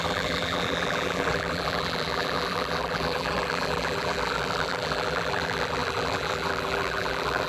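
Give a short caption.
Diesel tractor engines running hard under load, pulling a sugarcane-loaded trolley stuck in mud, with a steady high whine over the engine note.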